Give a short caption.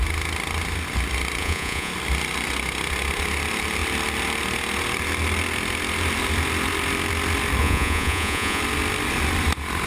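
Racing kart engine running at race speed, its pitch rising and falling with the throttle through the corners, heard from the onboard camera with heavy wind buffeting on the microphone.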